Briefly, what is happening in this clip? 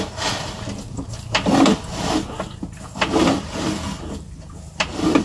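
Sewer inspection camera's push cable being pulled back out of the drain line: irregular rubbing and scraping, with a few sharp clicks.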